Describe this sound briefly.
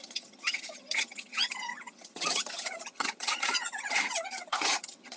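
Small plastic toys clattering into a clear plastic tub: an irregular string of sharp clicks and knocks, with short high squeaks in between.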